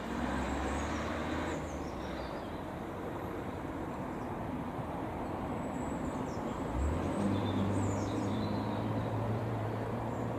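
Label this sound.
vehicle engine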